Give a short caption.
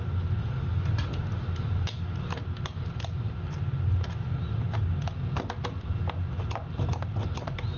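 Irregular small clicks and taps of fingers freeing connectors and handling a laptop motherboard and its plastic chassis, over a steady low hum.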